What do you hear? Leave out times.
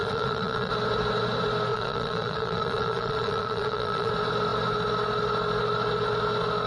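Vintage metal lathe running steadily under power feed while a TNMG carbide insert takes a turning pass along the bar. The gearing gives a constant hum with several steady tones.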